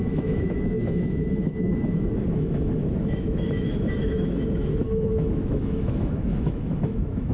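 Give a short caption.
Passenger train coaches running along the track, heard from an open doorway.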